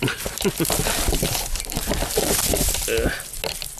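A person laughing over the crackling and snapping of dry, dead twigs and branches being handled and broken by hand.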